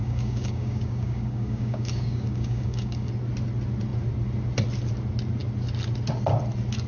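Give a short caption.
Small repair tools and phone parts clicking and tapping on a work surface.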